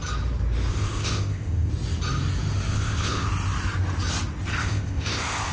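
A hand rubbing across a carved linoleum block on paper: soft swishing strokes, about one a second, over a faint low steady hum.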